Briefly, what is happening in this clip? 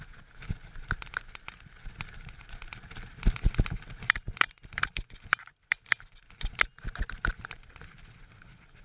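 Giant mountain bike riding fast down a dirt forest trail: tyres rumbling on the dirt, with dense, irregular rattling and knocking from the bike over roots and bumps.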